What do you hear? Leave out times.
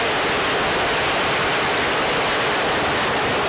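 A long string of firecrackers going off in a dense, continuous rapid crackle of bangs.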